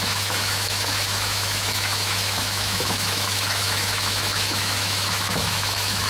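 Catfish pieces deep-frying in a pot of hot oil over high heat: a steady, dense crackle and bubbling.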